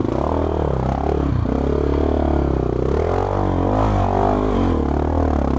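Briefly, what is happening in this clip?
Honda XR 250 Tornado's single-cylinder four-stroke engine pulling under load on a rough trail, revs rising and falling with the throttle, with the bike clattering over rocks and ruts.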